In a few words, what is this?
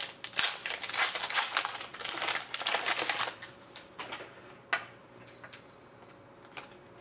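foil wrapper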